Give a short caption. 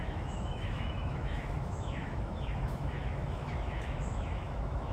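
Birds calling in the trees.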